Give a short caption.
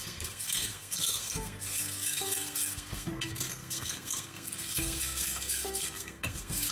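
Wire balloon whisk beating a thick paste of chickpea flour and soy cream in a stainless steel saucepan: continuous rapid scraping and clicking of the wires against the pan's bottom and sides.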